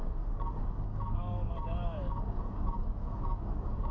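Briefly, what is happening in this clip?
Subaru BRZ's flat-four engine heard from inside the cabin while driving.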